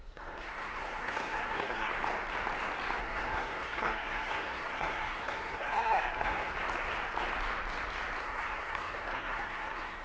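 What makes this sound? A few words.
applause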